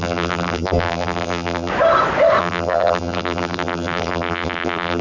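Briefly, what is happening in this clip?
Steady outdoor background hiss of a film soundtrack.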